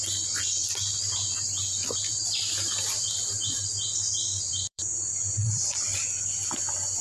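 Tropical rainforest insects shrilling steadily, with a repeated chirping call about twice a second for the first half. Brief dropout about four and a half seconds in, then a few clicks and rustles near the end.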